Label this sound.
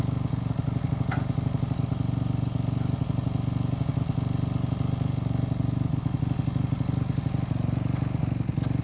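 dirt bike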